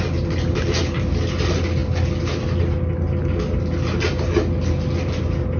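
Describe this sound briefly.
A cat eating from a ceramic bowl: a run of small, irregular crunching and licking clicks over a steady low hum.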